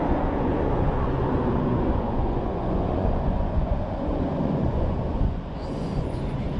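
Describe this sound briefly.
Wind rushing over the microphone as a 72-volt electric bike rides at high speed.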